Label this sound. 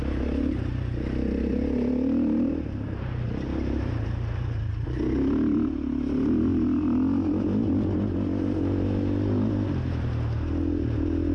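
motorcycle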